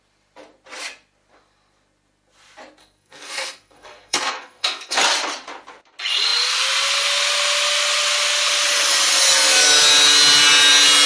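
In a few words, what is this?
angle grinder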